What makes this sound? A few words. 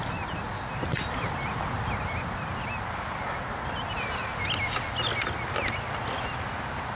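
football kick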